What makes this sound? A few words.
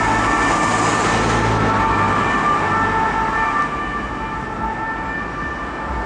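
siren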